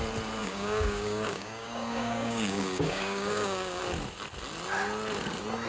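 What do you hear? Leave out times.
Small electric motor of a handheld toy bubble fan buzzing as its plastic blades spin.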